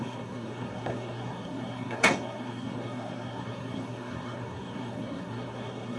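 Bread dough being cut with a metal scraper and shaped by hand on a wooden table, with one sharp knock about two seconds in, over a steady low hum.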